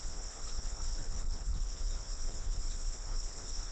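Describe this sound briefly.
Steady, high-pitched chorus of insects that does not let up, with faint ticks now and then, over a loud low rumble.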